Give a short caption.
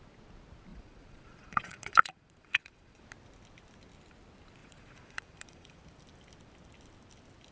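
Water lapping and sloshing around a spearfisher at the surface.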